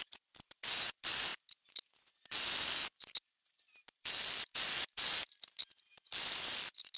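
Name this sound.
serger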